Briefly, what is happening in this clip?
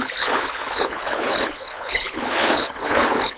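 African elephants drinking at a waterhole: irregular sloshing and splashing of water, with sharper splashes now and then. Above it, an insect keeps up a high, evenly pulsing trill.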